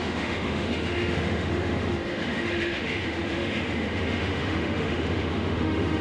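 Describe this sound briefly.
An Amtrak GE P42DC Genesis diesel locomotive departing, its engine droning as it passes.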